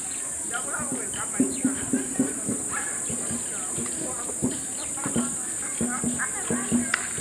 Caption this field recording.
…we are on the grounds of Siachilaba Primary School in the Binga district of the Zambezi Valley… listening to a geography class under a tree…